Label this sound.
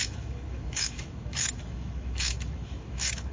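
ratchet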